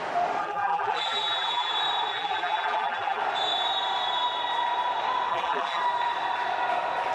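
Many overlapping voices of players and staff shouting and celebrating on the pitch after a match win, no words clear, with a steady high-pitched tone joining in about a second in.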